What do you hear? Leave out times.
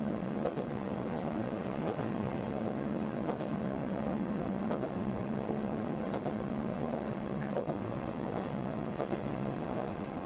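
Kanto Railway KiHa 350 diesel railcar running along the line, heard from inside its rear cab: steady running noise with the wheels clicking over rail joints.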